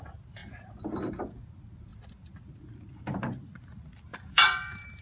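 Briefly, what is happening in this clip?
Steel loading ramps knocking and rattling as they are handled and hooked onto a truck-mounted carrier: several separate metal clanks.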